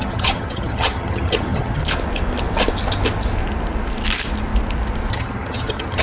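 Close-miked chewing of a nori-wrapped hot dog with egg: wet mouth sounds with irregular crisp crunches every fraction of a second, one louder crunch about four seconds in.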